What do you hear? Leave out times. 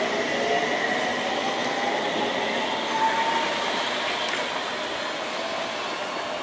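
London Underground S8 Stock Metropolitan Line train pulling out of the station, its motors whining and rising in pitch as it gathers speed, with a high steady squeal from the wheels.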